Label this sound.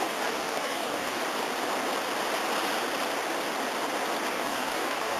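flowing water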